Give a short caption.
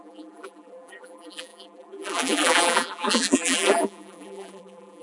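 Close handling noise as fingers thread a small hex nut onto a tire valve stem.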